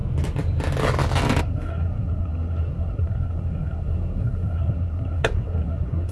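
Cotton shirt fabric crackling and straining as it is yanked hard by hand, in one burst lasting just over a second. A sharp click follows about five seconds in, and a fainter one shortly after, over a steady low room hum.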